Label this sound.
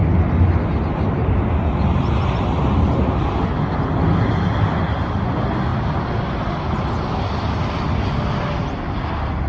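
airplane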